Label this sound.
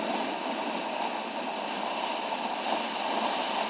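wind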